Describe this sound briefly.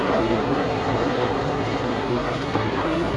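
Three Mi-17 helicopters flying past in formation: a steady rotor beat over turbine noise.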